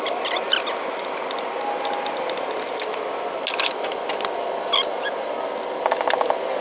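Scattered clicks and clinks of hand tools and sockets on metal during spark plug work, with a quick run of ratchet clicks about six seconds in.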